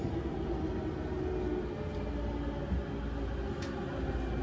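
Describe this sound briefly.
Inside a JR East E231-series 0 electric commuter car slowing for a station: the traction motors' whine falls steadily in pitch over the rumble of the wheels, with a spell of rail-joint clatter.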